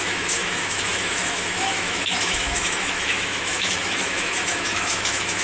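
Water running steadily from a tap into a wash basin, with small splashes and drips.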